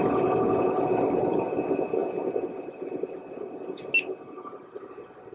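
Sailing yacht's engine running under way, with water rushing along the hull; the sound grows steadily fainter from about one and a half seconds in. A brief high chirp sounds a little after three and a half seconds in.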